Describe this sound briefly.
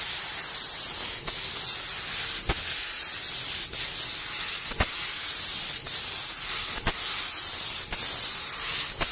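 Compressed-air paint spray gun hissing steadily as it sprays a wet-on-wet primer coat.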